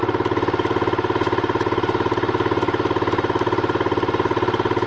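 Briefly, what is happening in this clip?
A small engine running at a steady speed, without a pause.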